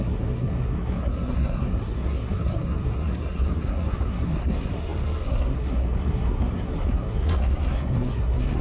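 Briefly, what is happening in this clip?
Steady low rumble of road and engine noise inside a car driving on a busy expressway, with a few faint clicks.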